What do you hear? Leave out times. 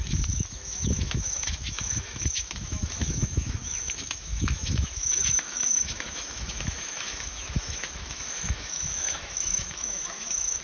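Footsteps in flip-flops on a stone and dirt path, with irregular low thumps, under a steady high-pitched trill of insects.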